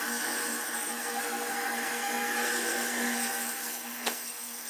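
Track saw running steadily with a constant whine while cutting through a door panel along its guide rail. A single sharp click about four seconds in.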